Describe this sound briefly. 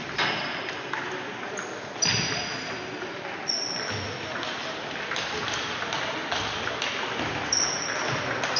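Table tennis balls clicking off bats and tables at several tables at once, an irregular stream of sharp clicks, with frequent short high-pitched squeaks and a background of voices.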